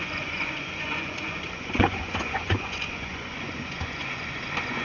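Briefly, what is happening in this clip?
Mountain bike being pushed and handled on a dirt trail: scattered knocks and rattles.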